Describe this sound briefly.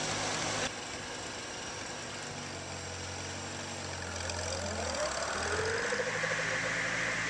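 Farmall Cub tractor's four-cylinder engine being hand-cranked, with a few scattered clanks.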